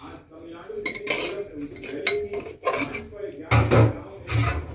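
A serving spatula scraping and clinking against a steel plate and the rim of a pressure cooker as curry is dished out, with louder knocks a little after the middle.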